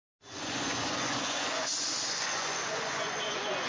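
Steady outdoor street noise with a short, sharp hiss about two seconds in, and faint voices in the background.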